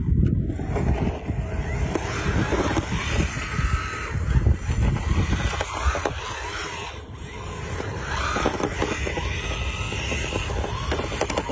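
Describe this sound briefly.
Remote-control toy car driving on a paved path. Its small electric motor whines, rising and falling in pitch with the throttle, over a steady rumble of its tyres rolling and scraping on the ground.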